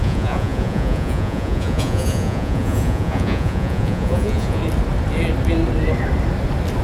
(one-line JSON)
{"title": "Bahnhofplatz, Kaffee mit Aussicht auf Trams und Menschen", "date": "2011-07-08 13:10:00", "description": "französisch angehauchtes Kaffee mit Aussicht auf Touristen und ein- und ausströmenden Menschen Bahnhof Basel", "latitude": "47.55", "longitude": "7.59", "altitude": "279", "timezone": "Europe/Zurich"}